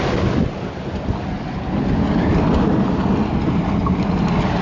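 Wind rumbling on the microphone over water rushing and splashing past the hull of a small sailing yacht under sail in choppy water. The low rumble grows heavier about two seconds in.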